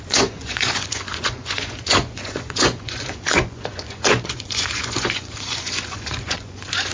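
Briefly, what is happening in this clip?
Hands squeezing and kneading thick foamy slime in a tub, giving a dense run of sharp crackles and pops.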